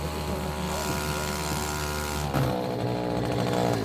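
Small gas outboard motor with a string-trimmer-style engine running steadily. Its pitch drops about midway, then falls away as it shuts off at the end. It is running at only about half throttle, which the owner puts down to a faulty throttle cable.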